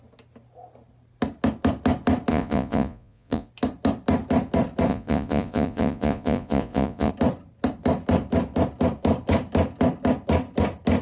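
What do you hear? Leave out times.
A hammer tapping on metal engine parts during cylinder-head assembly.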